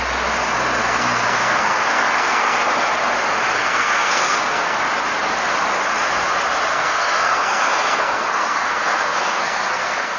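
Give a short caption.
Twin jet engines of an Airbus A320-family airliner at takeoff power during the takeoff roll and climb-out: a steady, loud rushing noise.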